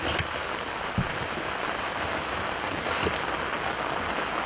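Heavy rain falling on a lake surface, a steady even hiss, with a few brief knocks about a second in and near three seconds.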